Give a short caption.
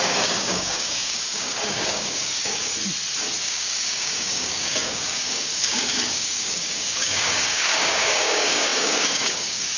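Closed-cell spray foam gun hissing steadily as foam is sprayed onto the roof deck between the rafters, with scattered knocks and rustles under it.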